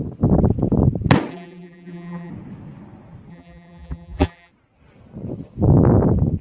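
An 8-shot Roman candle firing its shots: twice, a second-long rush of noise ends in a sharp bang, about a second in and again near the end, with a single sharp crack in between.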